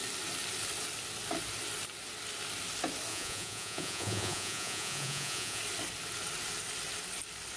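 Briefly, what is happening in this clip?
Chopped vegetables frying in oil in a nonstick wok, with a steady sizzle. A wooden spatula stirs them, scraping and knocking against the pan at irregular moments throughout.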